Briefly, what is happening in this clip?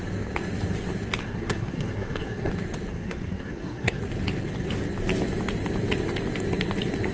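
Kitten eating wet cat food from a plate.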